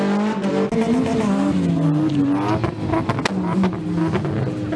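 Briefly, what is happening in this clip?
Car engine revving hard during a burnout, the revs swinging up and down again and again, with tyre squeal from the spinning wheels.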